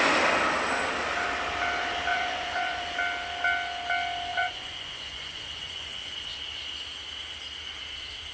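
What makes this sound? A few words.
train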